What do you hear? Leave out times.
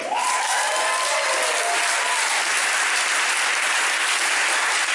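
Concert audience applauding steadily.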